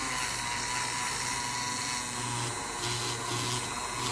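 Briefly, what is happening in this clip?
Uniblend DC-25 mains-powered handheld frother running steadily with a constant motor whine. Its whisk is spinning in a glass of coffee and milk and whipping it into a thick foam.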